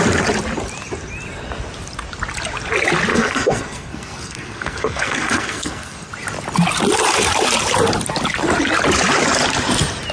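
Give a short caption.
Kayak being paddled.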